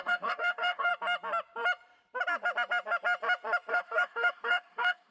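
Molt Gear EX3 X Series goose call blown by hand in a fast run of short honking notes, about six or seven a second. The run breaks briefly about two seconds in, then starts again and ends with a few spaced notes.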